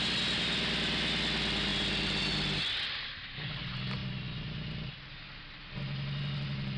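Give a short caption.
Kenworth logging truck's diesel engine heard from inside the cab, running loud and steady.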